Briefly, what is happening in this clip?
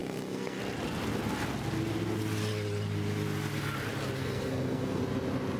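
A procession of motorcycles and scooters riding past one after another, overlapping engine notes rising and falling as each bike goes by, with tyres hissing on the wet road.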